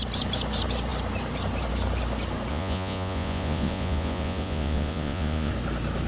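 An engine running steadily with a low, even drone. A rapid run of high chirps sounds in the first second, and there is one brief knock about four seconds in.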